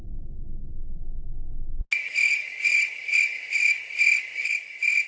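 Low-pitched rumbling noise for about two seconds. It cuts off suddenly, giving way to crickets chirping at about two chirps a second on one steady high pitch, which stop abruptly near the end.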